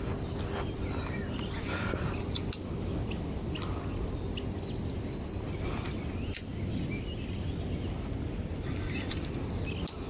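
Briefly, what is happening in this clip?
Steady high-pitched chorus of insects.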